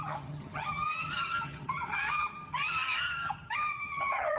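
A pitbull on a leash whining in a run of about five high-pitched, drawn-out squeals, each rising then holding, the last one dropping lower at its end; the whines of an excited dog straining on its leash toward another dog.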